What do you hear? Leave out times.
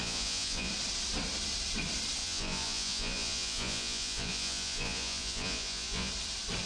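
GWR Hall class two-cylinder 4-6-0 steam locomotive 4965 Rood Ashton Hall pulling away with its train. Its rhythmic exhaust chuffs quicken over a loud hiss of steam, and both fade as it draws away.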